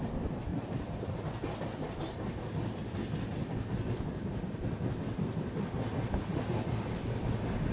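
Andhra Pradesh Sampark Kranti Express passenger train running at speed: a steady, loud rumble and rattle of the coach and its wheels on the track.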